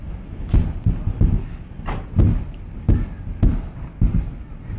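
A series of sharp bangs and thuds, about eight in five seconds at an uneven pace, each with a short low rumble after it.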